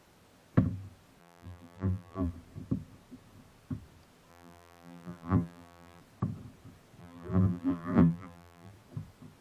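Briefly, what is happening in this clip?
Irregular knocks and dull thumps on a fishing kayak's hull as the paddle is laid down and gear is handled aboard.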